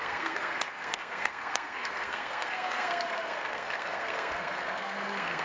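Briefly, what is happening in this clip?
A large standing audience applauding steadily, with voices calling out here and there.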